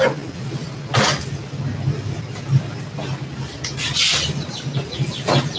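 Household handling noises while a room is tidied: a sharp knock about a second in, then a rustle and another knock, over a low steady hum. The sound cuts out briefly at the start.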